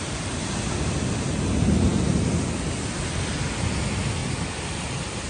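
Heavy hail and rain falling steadily, with a low rumble that swells about two seconds in.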